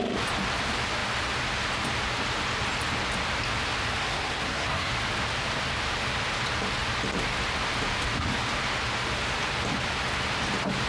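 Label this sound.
fallow deer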